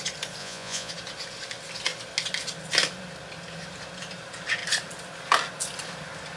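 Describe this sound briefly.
Small plastic lip gloss tubes and their packaging handled by hand: scattered light clicks and taps, a few sharper ones, over a faint steady hum.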